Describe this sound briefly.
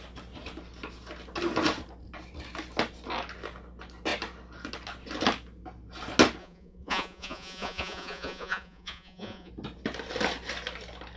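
Hard plastic Play-Doh tools being pulled out of a cardboard box insert and set down.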